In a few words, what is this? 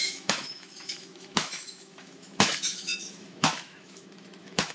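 glass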